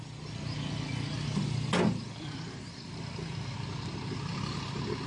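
A single sharp knock on the Kubota tractor's sheet-metal hood about two seconds in, as its hood latch and panel are handled. Under it, a steady low engine hum.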